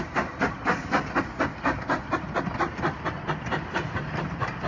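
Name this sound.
steam locomotive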